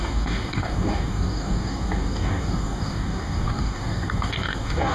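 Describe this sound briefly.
Steady low rumble of wind and river water, with scattered small clicks and scrapes as a channel catfish is unhooked on the gravel at the water's edge.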